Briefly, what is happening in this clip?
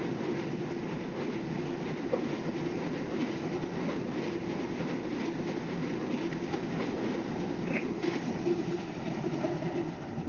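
Train carriages rolling past on the track below.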